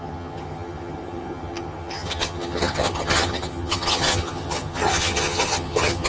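Bangles and their wrapping being handled: crinkling and rustling with many small sharp clicks, starting about one and a half seconds in.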